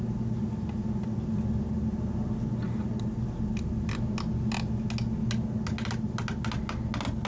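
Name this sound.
plastic film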